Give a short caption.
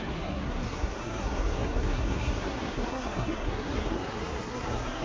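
Steady rush of river rapids pouring over rocks, with wind buffeting the microphone.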